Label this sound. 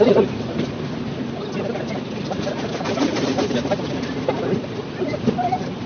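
people talking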